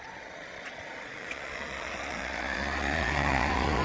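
A road vehicle approaching, its engine hum and tyre noise growing steadily louder, most of all in the last two seconds.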